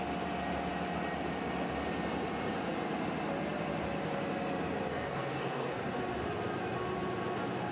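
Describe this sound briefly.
Van's gasoline engine idling on homemade vapor-carburetor fuel, a steady running noise with a held hum, sluggish because the vapor mixture is short of air.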